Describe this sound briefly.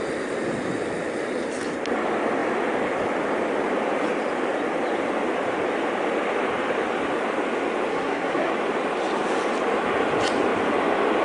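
Steady outdoor background hiss with no distinct source.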